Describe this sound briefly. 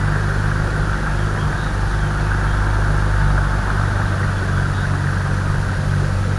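Small boat's outboard motor running steadily at low speed, a constant hum with no change in pitch.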